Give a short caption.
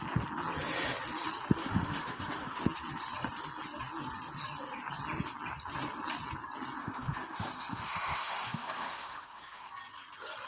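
Bicycle rattling and knocking as it rides over a rough dirt lane, picked up by a phone mounted on the bike's frame.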